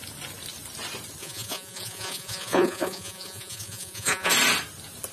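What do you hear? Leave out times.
Metal cookware clanking on a wood stove top as the finished fish is handled.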